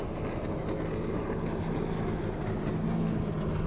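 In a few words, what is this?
boat engine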